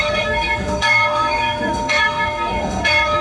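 A steam locomotive's bell ringing steadily, about one clang a second, each strike ringing on before the next, the bell rung as the train departs.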